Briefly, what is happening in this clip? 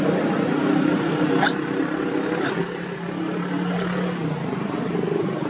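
A motor engine running steadily.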